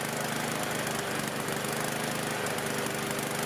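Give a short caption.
Snapper Ninja push mower's Honda engine pull-started with the choke on.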